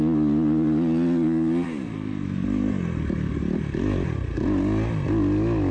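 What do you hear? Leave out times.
2021 Kawasaki KX250's four-stroke single-cylinder engine under hard riding, its pitch rising and falling again and again as the throttle is opened and closed through the gears.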